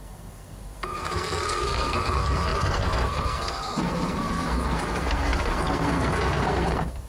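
Lego Powered Up train motors whining and plastic wheels clicking over the track as the trains run under automatic control. One train starts about half a second in, a deeper running sound joins about three and a half seconds in, and both stop abruptly about six and a half seconds in.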